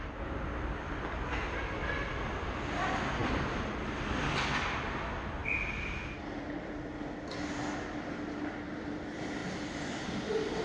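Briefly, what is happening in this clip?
Ice hockey play around the goal: skate blades scraping and carving the ice, with sticks, puck and bodies knocking, over the steady din of an indoor rink.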